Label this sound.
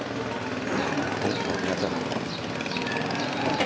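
vehicle horn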